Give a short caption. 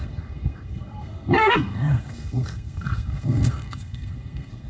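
Dogs play-fighting.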